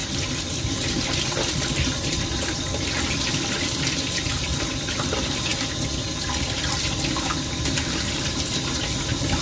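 Kitchen tap running steadily into a stainless-steel bowl of peeled shrimp in a steel sink, as hands rinse the shrimp in the stream.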